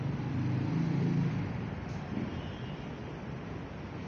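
A motor vehicle passing, its engine growing louder to a peak about one and a half seconds in and then fading, over a steady low rumble of traffic.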